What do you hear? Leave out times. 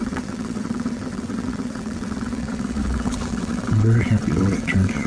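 Victor VV-V three-spring phonograph motor running: a really quiet, steady whir from the spinning governor and worm-gear drive. It has been freshly greased and oiled and has a new spring, and runs quietly for a motor whose double-cut spindle and governor shafts tend to be noisy.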